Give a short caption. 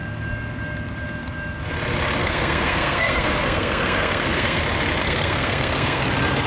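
Fire trucks driving past on a street, their heavy diesel engines running amid tyre and traffic noise.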